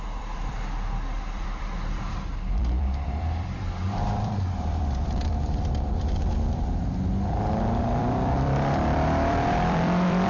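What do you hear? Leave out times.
Ford Escort Mk3 1.6 four-cylinder engine on twin Weber DCNF 40 carburettors, heard from inside the cabin as the car pulls away and accelerates on a freshly set air-fuel mixture.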